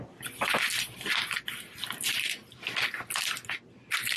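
Clear plastic wrapping crinkling in a series of short bursts as a GoPro chest harness, its mount still wrapped, is handled and adjusted against the body.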